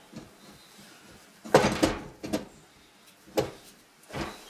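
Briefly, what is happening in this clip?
Irregular metal knocks and clatter as the David Brown 996's cast hydraulic valve chest is handled and shifted about.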